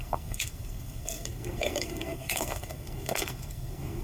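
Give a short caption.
Close-miked bites into the thin ruby chocolate shell of ice cream bars: a steady run of sharp crackling crunches as the coating breaks, mixed with chewing of the ice cream.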